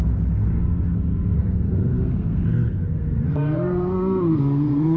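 Side-by-side UTV engines running, with one close by revving hard about three and a half seconds in, its pitch dipping and then climbing again.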